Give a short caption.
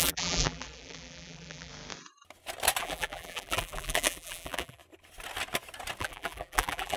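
VHS-style tape static effect.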